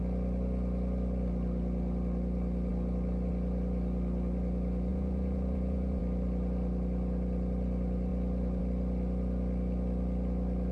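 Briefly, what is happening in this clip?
Genesis G70 3.3T's twin-turbo V6 idling steadily through an Ark Performance cat-back exhaust, warming up after a cold start.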